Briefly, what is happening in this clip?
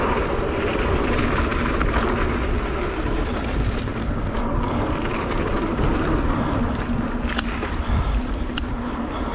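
Mountain bike (a 29er) coasting fast down rough dirt singletrack: a steady rumble of knobby tyres rolling over dirt and rock, with the frame and drivetrain rattling.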